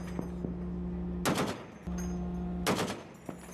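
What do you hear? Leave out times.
Browning M2 .50 caliber heavy machine gun firing.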